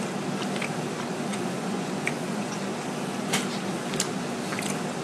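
A person chewing a jelly bean with the mouth closed: faint, scattered mouth clicks over a low steady hum.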